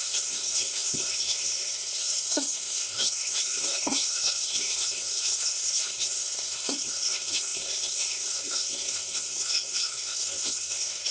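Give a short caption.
Sliced onions and shallots sizzling as they sauté in butter in a pan while being stirred, with scattered light clicks and ticks throughout.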